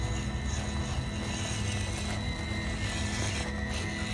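Small electric 260 brushed motor and gears of a 1:16 scale RC 4x4 truck whining steadily as it crawls over gravel.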